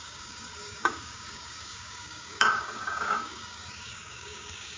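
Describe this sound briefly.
Chicken pieces and half-fried spice masala sizzling in oil in a cooking pot as plain yogurt goes in. There are a few sharp knocks over the sizzle.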